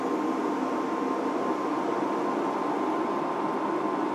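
Induction hob running: a steady fan hum with a faint, steady high tone.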